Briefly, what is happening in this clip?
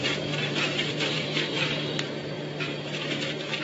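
Boiled egg white rubbed up and down the fine side of a metal box grater: faint, quickly repeated scraping strokes over a low steady hum.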